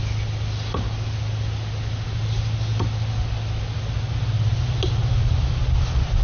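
Council Tool FE-6 six-pound axe with a 4140 steel head chopping into a dry-ish red maple standing block: three sharp strikes about two seconds apart. A steady low hum runs underneath.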